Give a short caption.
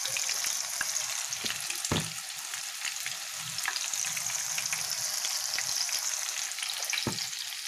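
Spring onion and chickpea-flour batter fritters frying in hot oil in a pan: a steady sizzle full of small crackles, with a couple of light knocks.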